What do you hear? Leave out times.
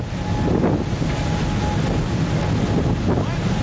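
Steady rushing of wind on a microphone mixed with water noise, an even roar with a few brief gusts.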